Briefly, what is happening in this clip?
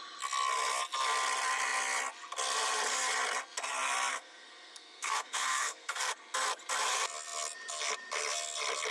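A turning chisel cutting a spinning wooden blank with veneer inlays on a wood lathe, shaving it smooth in repeated passes. The cutting comes in bursts.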